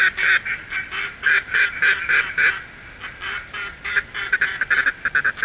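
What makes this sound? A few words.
duck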